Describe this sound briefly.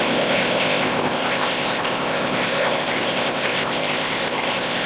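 Passenger train carriage running along the track, heard from an open window: a steady loud rush of wheel and rattling-coach noise with a faint constant tone.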